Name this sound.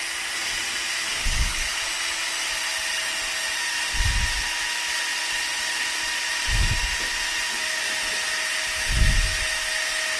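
toy crane motor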